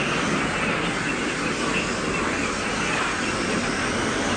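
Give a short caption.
Kyosho Mini-Z MR-03VE 1:28-scale RC car lapping a carpet track, its small brushless electric motor and tyres making a steady high whine and hiss. A few short beeps come through.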